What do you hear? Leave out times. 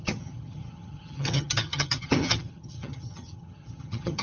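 Sharp clicks and clattering knocks in three short bursts, from hand work on a gas boiler's controls and parts, over a steady low hum.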